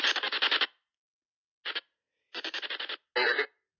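Spirit box app on a phone sweeping through radio frequencies, playing choppy, garbled fragments of audio through the phone's speaker. There are four bursts cut off by dead silence: one of about a second at the start, a brief blip near the middle, and two short bursts close together near the end.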